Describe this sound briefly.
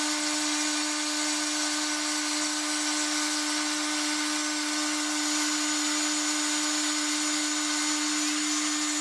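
Spindle motor of a homemade CNC milling machine running at speed while its small end mill cuts a very shallow pass through 1/8-inch aluminium sheet: a loud, steady whine over a strong even hum with a cutting hiss, unchanging throughout.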